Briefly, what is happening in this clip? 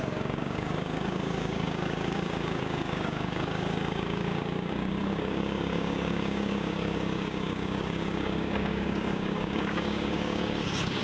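Go-kart engine running continuously at speed, heard onboard, its pitch rising and falling as the kart speeds up and slows for the corners.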